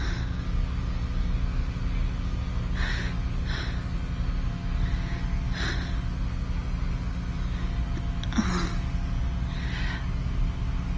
Sound effects > Human sounds and actions
Hush Rachel Orgasm
At first, it’s just my breath — shallow, uneven, slipping out in quiet gasps. My body responds faster than I expect. A shiver runs through me, and I feel my nipples tighten, hard and aching, brushed by the air and hyperaware of everything. The vibrator hums steadily between my legs, subtle but relentless. My thighs twitch. My hips tilt without thinking. A soft moan escapes — low at first, then rising as sensation builds. I can hear myself, the sound sharp and breathy, spilling out without control. The pressure grows, and so do the sounds — moans that stretch longer, broken by short, high cries as my body begins to pulse and tighten. My breathing is ragged now, chest heaving, nipples stiff and sensitive, every inch of me on edge. And then I’m gone. My back arches, the orgasm tearing through me, and the sound that comes out is raw — one long, unfiltered moan that trembles at the edges.